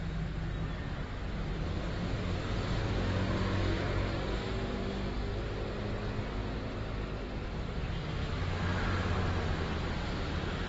Fuzhou Station, Banqiao Dist., New Taipei City - in the station platform
in the station platform
Sony PCM D50+ Soundman OKM II
Banqiao District, New Taipei City, Taiwan, June 2012